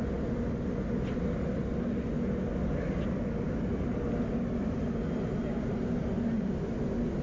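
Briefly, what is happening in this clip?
Steady loud drone of a stationary electric train's running machinery, with a constant low hum.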